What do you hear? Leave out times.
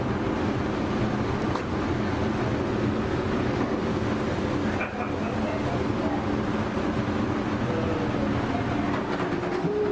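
Steady, loud drone of a commercial kitchen's exhaust hood fan running, an even rumble with a low hum that does not let up, with faint muffled vocal sounds from the person now and then.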